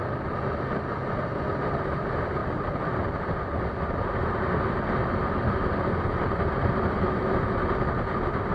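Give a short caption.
Steady engine noise, unchanging in level and pitch, with a constant hum; a single faint click late on.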